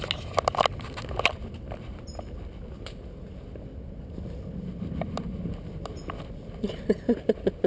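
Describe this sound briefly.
Footsteps on a suspension footbridge's plank deck: scattered knocks and clicks over a steady low rumble.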